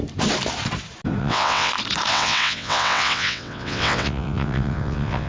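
Car tyre rolling over a rubber-banded bundle of cylindrical batteries and crushing them: a long run of cracks and crunches, loudest about one and a half to two and a half seconds in.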